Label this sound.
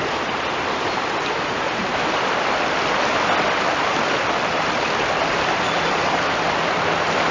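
creek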